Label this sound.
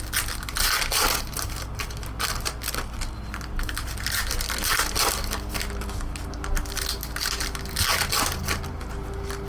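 card pack wrapper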